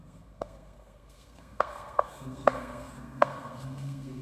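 Chalk tapping and scratching on a blackboard as an equation is written, with about five sharp taps spread irregularly over the few seconds.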